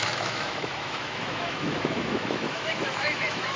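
A full-size pickup truck rolls slowly past towing a flatbed trailer loaded with a demolition derby car, its engine running at low speed, with faint voices in the distance.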